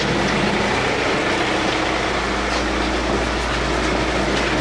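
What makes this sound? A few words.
rumble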